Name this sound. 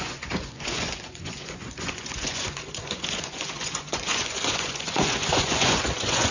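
plastic packaging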